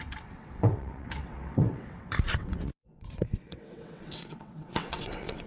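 Ratchet and socket being fitted onto and turned on a motorcycle fork cap: scattered sharp metal clicks and light scraping, with a quick run of clicks near the end.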